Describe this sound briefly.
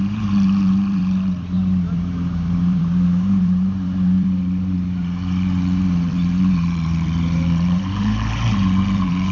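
Lamborghini supercar engine idling steadily close by.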